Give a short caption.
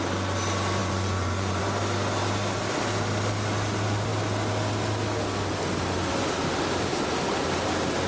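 A small tour boat's motor running steadily under a constant rush of water and wind.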